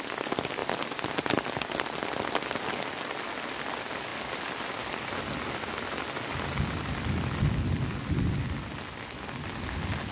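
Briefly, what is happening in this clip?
Heavy rain falling steadily on a paved lane, trees and roofs.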